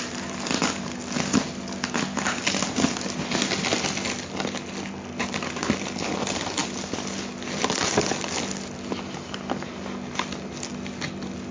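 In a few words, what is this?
plastic wrap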